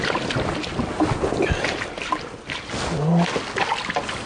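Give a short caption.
Irregular clicks and knocks of fishing gear and a canoe as a hooked walleye is reeled in and handled at the boat.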